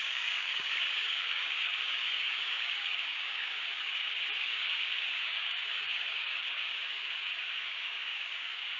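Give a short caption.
Raw nendran banana slices deep-frying in hot coconut oil, spluttering with a loud steady hiss after turmeric-and-salt water is added to the oil. The hiss slowly dies down as the water cooks off, and it is the spluttering whose end shows the chips are ready to come out.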